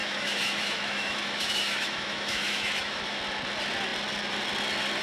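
Steady machine noise with a constant hum underneath: a hosel-reducing machine cutting down the hosel of a stainless steel golf iron head.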